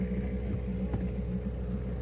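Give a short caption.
1982 Evinrude 15 hp two-cylinder two-stroke outboard running at a steady, even throttle, pushing the inflatable boat along.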